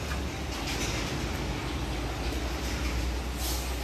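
Large forklift's engine running with a steady low drone and a rattle from the machine as the operator works the controls.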